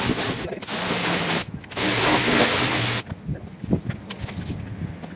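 Pressure washer spraying: a loud, high hiss that stops briefly about one and a half seconds in, resumes, and cuts off just after three seconds. Scattered light knocks and scrapes follow.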